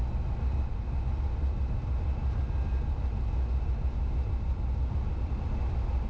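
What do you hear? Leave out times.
Steady low rumble of road and engine noise inside a vehicle moving at highway speed.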